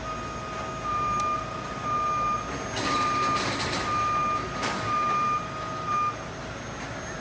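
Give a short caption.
Heavy truck engine running steadily.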